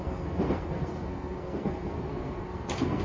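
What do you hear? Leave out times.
Running sound inside a JR East E233 series 2000-subseries electric commuter train travelling between stations.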